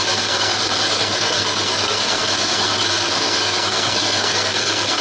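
Ghost box (spirit box) radio sweeping through stations, giving a loud, steady hiss of static with a low hum underneath.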